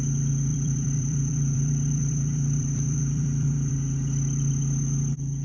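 Night insect chorus: crickets trilling in a steady high whine over a steady low hum. The sound dips briefly about five seconds in.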